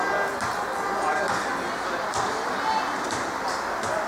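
Players and spectators shouting and calling across an outdoor football pitch, with a few short sharp knocks spread through the moment.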